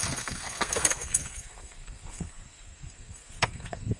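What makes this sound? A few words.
kayak splashing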